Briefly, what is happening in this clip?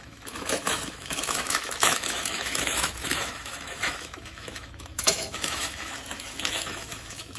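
Dry Indomie instant noodle blocks being broken apart by hand, a run of crackling snaps and small pieces dropping into a bowl, with the plastic wrapper crinkling.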